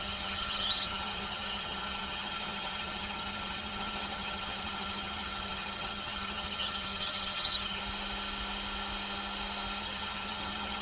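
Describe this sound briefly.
Metal lathe running steadily while its tool turns an aluminium workpiece.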